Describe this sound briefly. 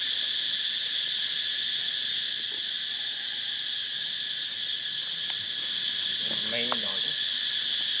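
Steady, high-pitched chorus of insects droning evenly.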